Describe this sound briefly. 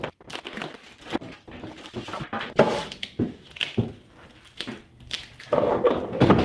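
Clamps and mold boards being taken off an epoxy-filled wood slab: a string of irregular knocks and clunks.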